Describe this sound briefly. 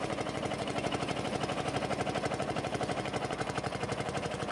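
A 1949 Field Marshall Series 2 single-cylinder two-stroke diesel tractor engine fired off with a shotgun-shell starting cartridge.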